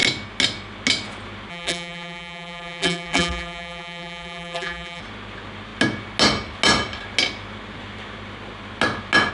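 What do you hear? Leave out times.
Blacksmith's hand hammer striking red-hot steel bar stock on an anvil.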